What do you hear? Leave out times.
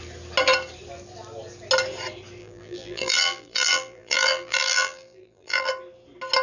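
Metal fork scraping and tapping against a ridged nonstick grill pan as stir-fried noodles are pushed off it onto a plate.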